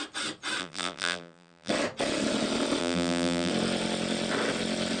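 Cordless drill driving screws into wooden floor-platform boards: about five short trigger bursts, then a steady run from about two seconds in as a screw is driven home.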